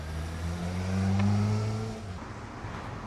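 Motorcycle engine accelerating past. Its pitch rises slightly and it is loudest about halfway through, then fades away.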